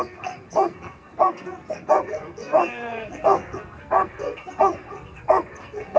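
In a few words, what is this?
dog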